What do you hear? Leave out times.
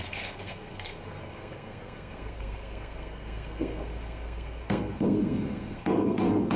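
Claw hammer driving nails through small wooden blocks into a wooden floor.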